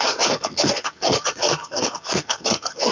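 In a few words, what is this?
fingernail scratching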